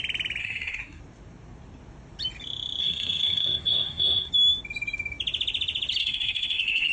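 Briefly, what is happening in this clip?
Domestic canary singing.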